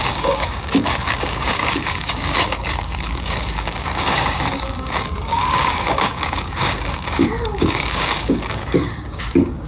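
Thin clear plastic bag crinkling and rustling in irregular crackles as it is handled and pulled open to free the statue inside.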